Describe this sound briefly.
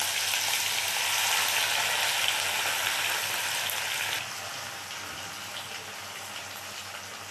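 Marinated fish pieces shallow-frying in hot oil in a pan.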